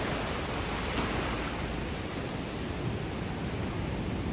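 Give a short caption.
Rough sea at high tide: waves breaking and surf washing over rocks and sand.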